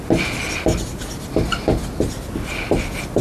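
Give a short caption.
Marker writing on a whiteboard: a quick, irregular run of short strokes and taps, with a couple of brief squeaks from the marker tip.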